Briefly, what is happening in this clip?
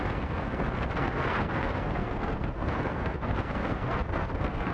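Wind buffeting the camera microphone on a moving motor scooter: a loud, steady rush of noise, heaviest in the low end, with road and engine noise blended underneath.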